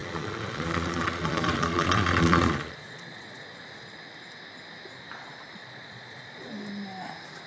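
Wild Asian elephant roaring for nearly three seconds, growing louder before it cuts off suddenly.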